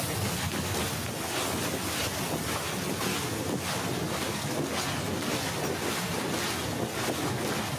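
Snowstorm wind blowing hard across the phone's microphone: a loud, steady rush of wind noise.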